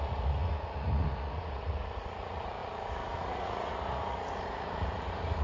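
A steady mechanical hum made of several held tones, with gusts of wind rumbling on the microphone, strongest near the start and again near the end.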